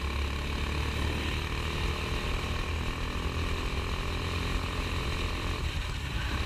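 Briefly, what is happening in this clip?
Go-kart engine heard from on board, running steadily at racing speed as a loud, constant low drone.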